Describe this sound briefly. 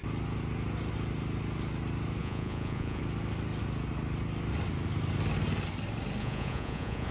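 Norwood LumberPro HD36 band sawmill running as its band blade cuts through a red pine log, a steady engine drone under load.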